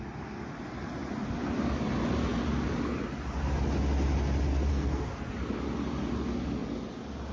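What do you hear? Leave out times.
2013 Bard 3.5-ton wall-hung heat pump running steadily in cooling mode: a low compressor hum under the rush of the condenser fan.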